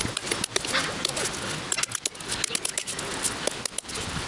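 Hultafors forest axe working a sweet chestnut log: quick, irregular, sharp strikes of the blade into the wood, several a second, as wood is cut away down to a saw cut.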